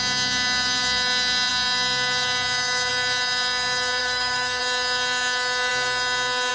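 6090 CNC router's spindle running with a steady, many-toned whine while its end mill cuts solid brass, with a lower hum that comes and goes every second or so.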